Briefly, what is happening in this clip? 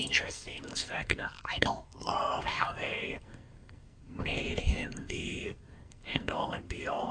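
A man whispering close to the microphone, in three stretches with short pauses between them.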